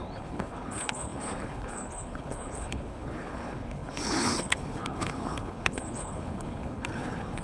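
Small birds chirping: very high, thin, short falling notes repeated in little groups. Scattered sharp ticks run through it, and there is a brief hissing rustle about four seconds in. The airliner overhead is not clearly heard.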